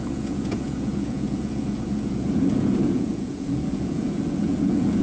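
A 1992 GMC Suburban's 5.7-litre throttle-body-injected V8 running cold at a fast idle, misfiring. The owner puts the misfire down to a leaking spark plug wire or a distributor cap and rotor fault. The engine picks up a little toward the end.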